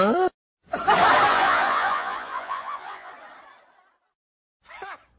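A burst of laughter that fades out over about three seconds. Just before it comes a short rising pitched sound, and near the end a brief faint sound.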